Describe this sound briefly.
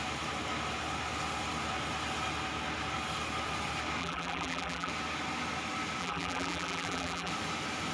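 Sawmill band saw running steadily, its blade cutting lengthwise through a gmelina log.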